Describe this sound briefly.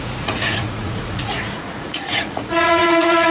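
Metal spatula knocking and scraping in a metal kadai as raw chicken pieces are stirred.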